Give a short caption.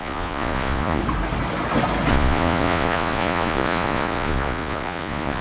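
Ocean surf: waves breaking and washing in as a continuous rushing.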